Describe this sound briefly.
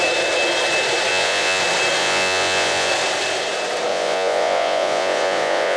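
Lionel O-gauge model train running on three-rail track: a steady whirring rumble of wheels and motor.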